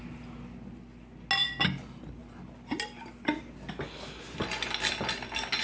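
Boiled quail eggs clicking and rattling inside two bowls held rim to rim, shaken to crack the shells for peeling. A few separate knocks come first, then a dense, continuous clinking from about four and a half seconds in.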